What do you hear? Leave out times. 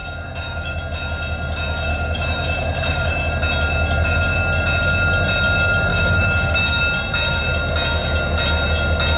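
SD40-3 diesel locomotive sounding its air horn for a grade crossing.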